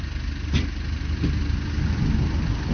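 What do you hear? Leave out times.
8300 Class DART electric multiple unit passing close by: a steady low rumble with a few sharp clicks from the running gear.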